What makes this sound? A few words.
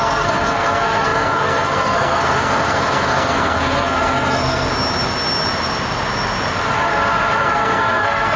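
train horn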